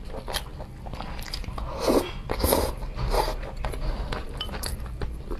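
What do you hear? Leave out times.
Close-miked chewing and biting of red-braised pork belly and rice: wet mouth sounds and frequent sharp clicks, with louder bites at irregular intervals.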